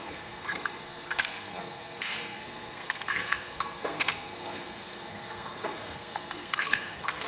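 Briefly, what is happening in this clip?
Automatic loading machine setting short metal cylinders into a slotted steel jig.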